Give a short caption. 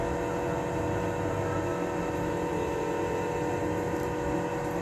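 A steady hum made of several held tones, unchanging throughout.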